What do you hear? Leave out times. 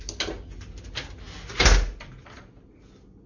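Knocks and clicks of an interior door being handled.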